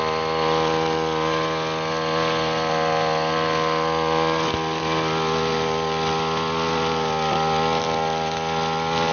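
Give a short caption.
Backpack brush cutter's engine running steadily at high speed while cutting long grass, its pitch dipping briefly a couple of times.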